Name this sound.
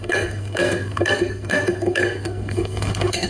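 spoon in glass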